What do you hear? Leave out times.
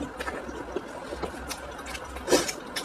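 Close-up slurping and chewing of hot and sour noodles in broth.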